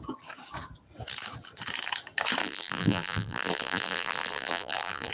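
Shiny trading-card pack wrapper being torn open and crinkled by hand: a few light clicks at first, then a dense crackling run from about a second in, easing off near the end.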